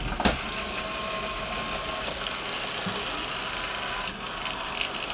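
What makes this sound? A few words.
robot motors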